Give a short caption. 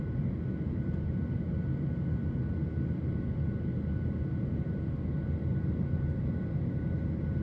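Steady cabin noise of a Boeing jet airliner climbing after take-off: the engines and rushing air make a constant low drone, with a faint steady whine above it.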